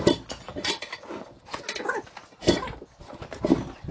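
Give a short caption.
Steel tyre irons clinking, knocking and scraping against a tractor's steel wheel rim as the rear tyre's bead is levered over it, in irregular sharp metallic strikes.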